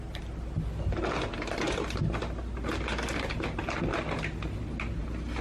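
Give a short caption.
Clear plastic piping bag crinkling as it is held open and chocolate cream is scraped into it with a silicone spatula.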